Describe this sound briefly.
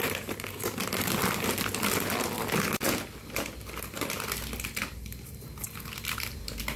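Plastic snack packets crinkling and rustling as a small child rummages through a pile of them, in irregular bursts.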